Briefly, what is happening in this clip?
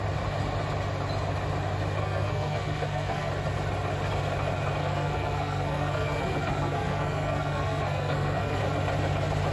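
Komatsu D85EX crawler dozer's diesel engine running steadily under load, growing louder as the machine comes closer, with clatter from its steel tracks.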